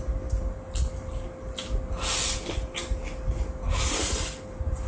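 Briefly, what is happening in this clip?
Close-up eating sounds: wet chewing clicks.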